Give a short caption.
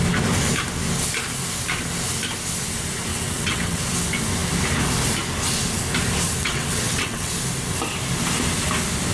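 Diced beef and vegetables sizzling in a hot wok as they are stir-fried with a spatula, with frequent sharp clicks and scrapes of the spatula against the wok. The sauce is being thickened with cornstarch slurry that has just been poured in. A steady low hum runs underneath.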